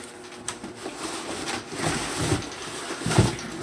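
Cardboard shipping box being handled and pulled away from a boxed case: faint scraping and rustling of cardboard, with a light knock about three and a half seconds in.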